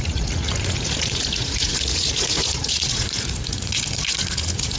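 Water from a garden hose splashing onto a cloth convertible top freshly treated with a waterproofing fabric guard: a steady spatter with scattered drips as the water beads on the fabric.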